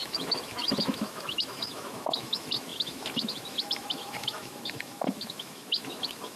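Day-old Icelandic chicks peeping beside their broody hen: a steady stream of short, high, mostly falling peeps, several a second, with a few short lower sounds beneath them.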